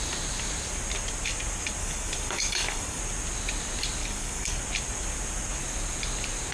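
Scattered light clicks and taps of a Lamson Waterworks Liquid fly reel being handled and fitted into a fly rod's reel seat. The louder clicks come a little under three seconds in and again near the end.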